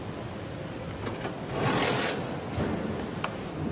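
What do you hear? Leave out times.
Work noise in an aircraft paint hangar.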